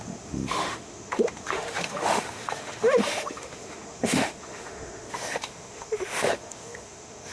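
A dog swimming in a pond, its paddling making irregular splashes, sloshes and gurgles of water, about one or two a second.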